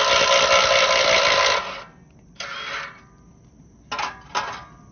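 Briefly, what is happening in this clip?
Work at the hub of a condenser fan blade to free it from the fan motor shaft.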